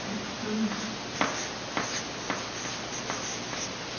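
Marker writing on a flip-chart pad: faint, short, squeaky strokes and light taps of the pen on the paper, coming in quick bursts as words are written. A brief low sound comes in under the writing about a second in.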